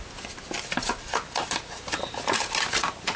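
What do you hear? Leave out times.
Clear plastic blister packaging and a cardboard box being handled as the contents are pulled out: irregular crackles and clicks.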